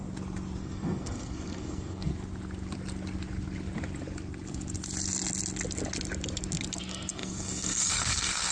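Tortilla pieces frying in hot lard in a pan. A faint sizzle with small crackles starts about four and a half seconds in and turns loud about seven and a half seconds in as the pieces are turned, over a low steady hum.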